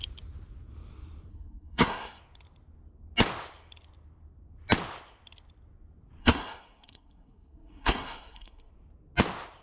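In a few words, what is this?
revolver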